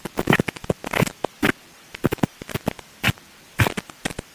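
Footsteps scuffing and tapping on a narrow concrete path, an uneven step sound every half second or so.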